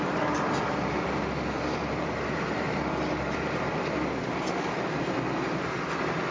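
Steady rumble of a moving vehicle heard from on board, with a low engine drone underneath.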